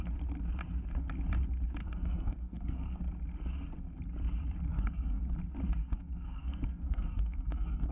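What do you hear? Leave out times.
Onboard sound of a ride over a bumpy forest dirt track: a steady, loud low rumble with wind buffeting the microphone, broken by frequent short knocks and rattles from the bumps.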